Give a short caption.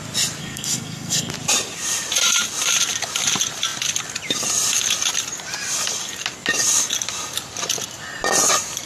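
Metal spatula stirring and scraping a dry, crumbly ragi flour mixture in an aluminium kadai, with irregular scrapes and clanks against the pan.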